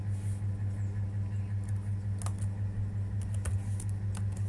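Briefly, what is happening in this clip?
A steady low electrical hum, loud and unchanging, with a dozen or so sparse, sharp clicks of computer input scattered over it as text is edited.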